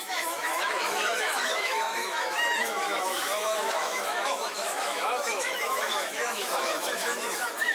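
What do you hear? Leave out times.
Crowd of guests chatting, many voices talking over one another at a steady level.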